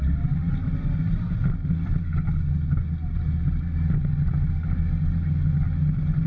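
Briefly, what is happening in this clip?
Motorcycle engine running steadily while the bike rides slowly along a dirt track, heard close from the handlebars.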